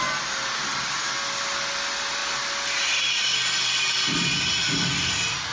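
A handheld angle grinder with an abrasive cut-off wheel runs free off the work with a steady motor whine. About two and a half seconds in, the wheel bites into an iron bar and the sound turns louder and harsher, with a rasping grind as it cuts.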